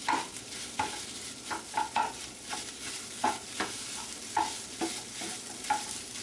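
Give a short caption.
Sausage sizzling as it browns in a nonstick frying pan, with a meat chopper tool repeatedly tapping and scraping against the pan to break up the meat.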